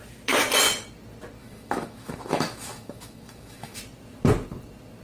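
Spice jar and measuring spoon being handled at a wooden table: two short rustling scrapes near the start, a few light clicks, then one sharp knock about four and a half seconds in as something is set down on the tabletop.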